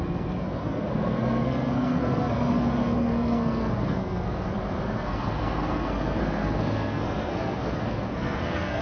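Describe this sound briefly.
Heavy trucks and cars passing on a road, with engine and tyre noise.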